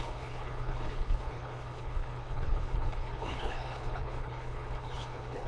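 Steady low drone of an engine running, with a short spoken word near the end.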